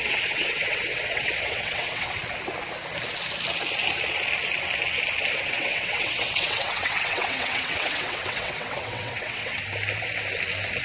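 Water running steadily along a stone-lined channel, a constant trickling rush.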